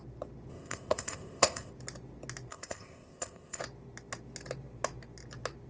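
Small screwdriver backing a tiny screw out of a wireless mouse's circuit board: irregular sharp clicks and ticks of the bit working in the screw head, several a second, with one louder click about one and a half seconds in.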